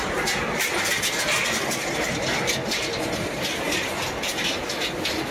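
Aluminum car engine crusher line running: a steady machine hum with a continual irregular clatter of crushed metal pieces.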